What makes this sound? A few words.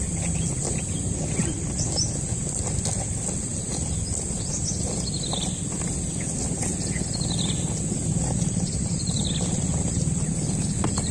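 bird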